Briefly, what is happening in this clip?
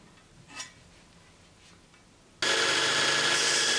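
A few light clicks and taps of metal hilt parts being fitted by hand.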